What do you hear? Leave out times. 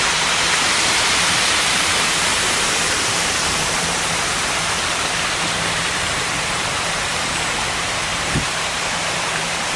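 Surface water pouring over a stone weir and cascading down stonework into an open culvert stream.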